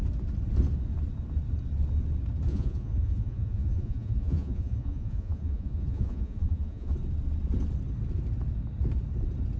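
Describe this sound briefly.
Coach on the move: a steady low rumble of engine and road noise.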